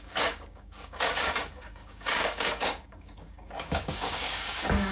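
Cardboard mailer box being opened by hand: a few short scrapes and rips of cardboard, then a longer rasping scrape near the end.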